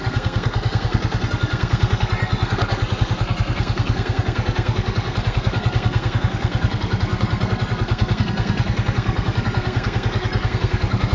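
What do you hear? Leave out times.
A motor vehicle's engine running steadily with a fast, even pulse.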